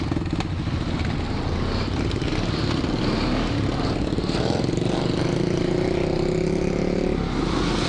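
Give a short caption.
Can-Am Renegade 1000 XXC ATV's V-twin engine running steadily on the trail.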